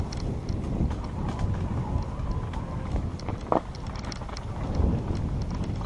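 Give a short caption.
Mountain bike running fast down a dirt singletrack: steady wind noise on the ride camera's microphone mixed with the bike's rattle and tyre noise over rough ground.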